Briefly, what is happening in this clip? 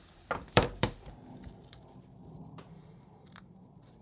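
Masking tape being pulled off the roll, torn and pressed onto the chrome of old aircraft wire-locking pliers.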